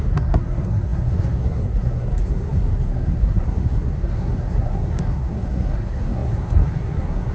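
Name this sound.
vehicle road noise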